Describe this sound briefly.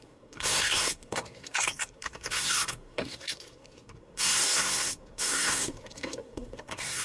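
Scraping and knocking as a shower wall panel is handled and worked into place.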